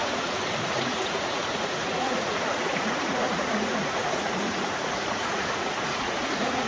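Shallow mountain stream running over rocks: a steady, even rush of water.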